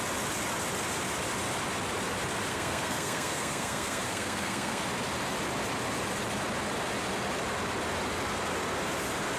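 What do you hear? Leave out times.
Freight train of tank cars rolling past: a loud, steady rush of steel wheels on the rails, with no clear beat of rail joints.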